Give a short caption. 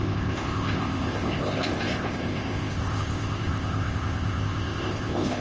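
Komatsu PC50UU mini excavator's diesel engine running steadily as the machine travels on its crawler tracks, with scattered sharp clanks from the undercarriage.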